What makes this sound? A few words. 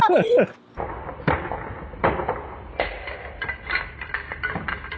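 plastic toy ball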